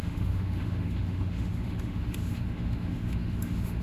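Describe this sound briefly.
Stray cats crunching dry kibble, faint short crunches over a low steady rumble.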